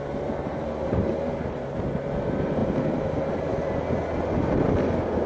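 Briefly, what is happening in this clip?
Motorcycle engine running as the bike slowly picks up speed, its pitch rising a little, with wind rumble on the microphone and a few short thumps.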